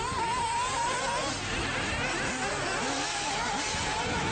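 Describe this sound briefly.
Nitro RC buggies' small two-stroke glow engines racing, their high whine wavering up and down with the throttle.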